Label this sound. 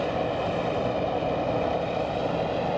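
turboprop engine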